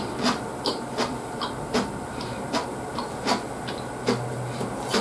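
A person chewing a mouthful of mackerel sushi: wet mouth smacks and clicks recurring about once or twice a second over a steady low hum.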